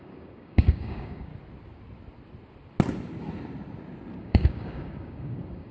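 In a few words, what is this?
fireworks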